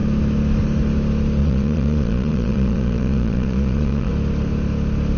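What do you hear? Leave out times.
Motorcycle engine running steadily at cruising speed, heard from the rider's seat.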